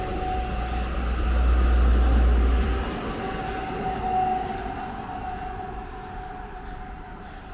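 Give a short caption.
Red electric passenger train passing close on the track beside the road, with a steady humming tone throughout.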